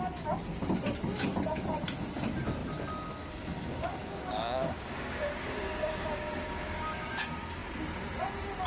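Kobelco SK200-10 crawler excavator running under load as it tracks up steel ramps onto a lowboy trailer, with repeated metallic clanks from its steel tracks on the ramps.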